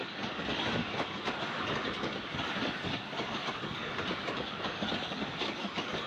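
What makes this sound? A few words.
passenger train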